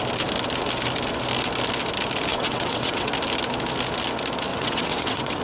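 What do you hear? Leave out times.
Rain pattering on a car's windshield, a dense steady ticking of drops heard from inside the moving car, over the hiss of tyres on the wet road.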